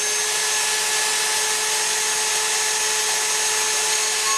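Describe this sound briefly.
Several irregular clicks and knocks of small parts being handled.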